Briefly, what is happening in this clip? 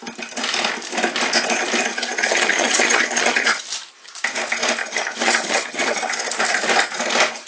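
Drawknife shaving a wooden axe handle held in a vise.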